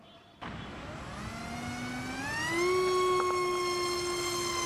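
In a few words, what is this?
propeller motor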